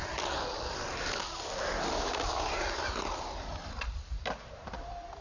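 Skateboard wheels rolling and rumbling on a concrete skatepark surface, with sharp clacks about a second apart, then two clacks close together about four seconds in as a flip trick is popped and landed.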